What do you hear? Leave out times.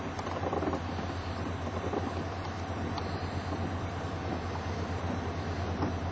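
Roar of a tornado.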